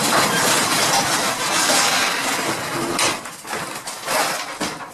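Sectional garage door moving with its opener trolley along the rail: a rolling, rattling noise for about three seconds, a single sharp click about three seconds in, then quieter knocks.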